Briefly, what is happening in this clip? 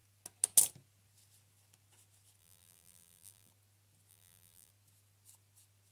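Light taps and handling of paper, fabric and tape on a tabletop during card-making.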